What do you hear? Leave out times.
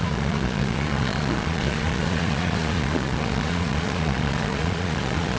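Giant hydraulic robot arm's engine running steadily.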